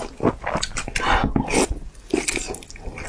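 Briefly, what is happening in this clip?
Close-miked eating: chewing and biting into braised pig intestine, heard as a dense, continuous run of small clicks and smacks.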